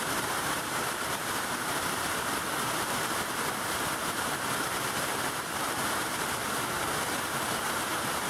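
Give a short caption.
Heavy hail and rain pelting down onto the ground and a plastic water tank, a loud, steady, unbroken din.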